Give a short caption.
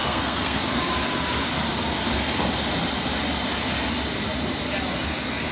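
London Underground S7 stock trains at a platform. A rising motor whine as a train pulls away.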